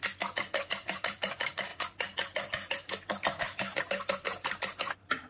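Two eggs being beaten in a bowl by hand, the utensil clicking against the bowl in a fast, even rhythm of about seven strokes a second. The beating stops about five seconds in.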